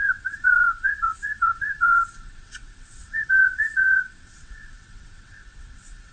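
A person whistling short, chirpy notes to coax a puppy: two quick runs of clear whistles, many with a falling hook, the second run shorter.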